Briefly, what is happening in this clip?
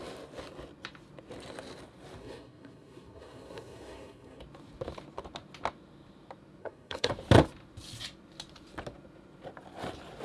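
Hands handling and opening a Funko Pop vinyl figure's cardboard window box: scattered light taps and a few sharp knocks.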